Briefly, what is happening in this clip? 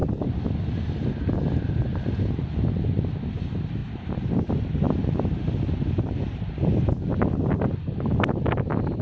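Gusty wind buffeting the microphone: a loud, uneven low rumble that swells and dips.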